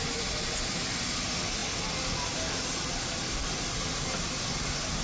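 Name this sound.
steam locomotive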